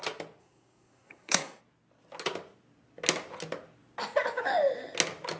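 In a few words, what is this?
toy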